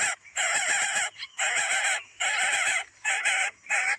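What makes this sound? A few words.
bird chick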